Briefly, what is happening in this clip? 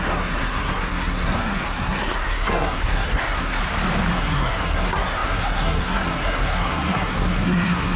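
Steady rushing hiss of a river flowing past, with a low wind rumble on the microphone and a few faint clicks.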